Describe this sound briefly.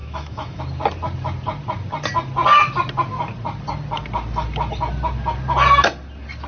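Meat cleaver chopping raw chicken on a wooden cutting board.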